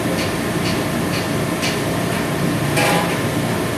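Steady mechanical running noise with a light tick about twice a second, and a louder clatter about three seconds in.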